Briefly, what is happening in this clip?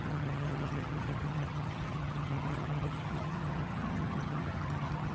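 Steady low outdoor rumble with no distinct events.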